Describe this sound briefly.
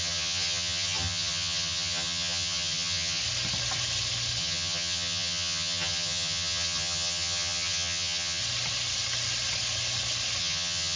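Chicken pieces sizzling steadily in hot oil in a stainless steel pot, with a slotted metal spatula now and then scraping and turning them.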